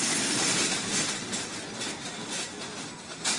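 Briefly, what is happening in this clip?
A small roller coaster train rolls past on its steel track, its wheels rumbling and clattering.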